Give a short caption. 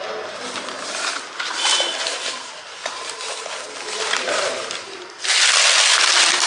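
A cardboard shoe box being handled and opened, with soft rustling.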